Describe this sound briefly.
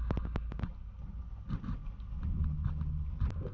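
Muffled underwater noise picked up by a camera held below the surface: a steady low rumble of moving water with scattered clicks and pops.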